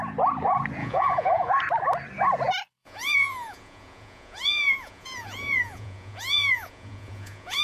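A run of short, rapid chirping calls for the first three seconds or so, then a cat meowing about six times, each meow a short call that rises and falls in pitch.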